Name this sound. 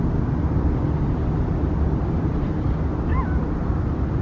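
airplane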